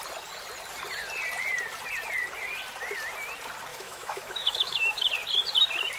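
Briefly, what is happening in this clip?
Birds chirping and calling in short scattered bursts of high chirps over a steady hiss of trickling water.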